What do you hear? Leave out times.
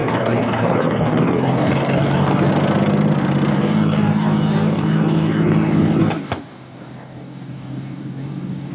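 Engine of a heavy, branch-camouflaged armoured military vehicle running as it drives, a loud steady engine note.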